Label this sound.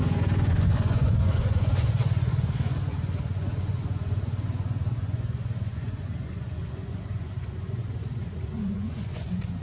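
motor vehicle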